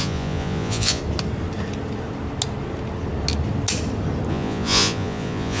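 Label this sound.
clicks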